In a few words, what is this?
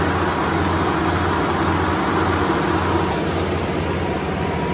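generator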